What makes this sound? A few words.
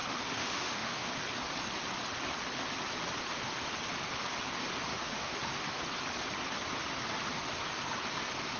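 waterfall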